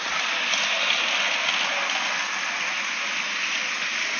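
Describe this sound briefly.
Several battery-powered Plarail toy trains running on plastic track: a steady whirring and rattling of small motors and wheels that swells when a train passes close by.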